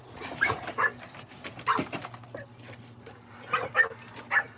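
A dog barking in short, separate barks, about six in all: two in the first second, one near two seconds, then three close together near the end.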